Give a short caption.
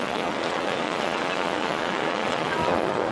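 Steady rushing noise of churned harbour water and passing motor boats, growing gradually louder.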